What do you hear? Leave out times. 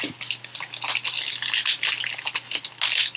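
Trading cards and their packaging being handled: irregular crinkling, rustling and sharp clicks as cards are shuffled and flipped.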